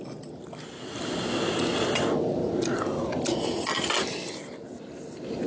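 Eating sounds: metal spoons clinking and scraping in stainless steel rice bowls, with wet mouth sounds. A few sharp clinks about four seconds in are the loudest.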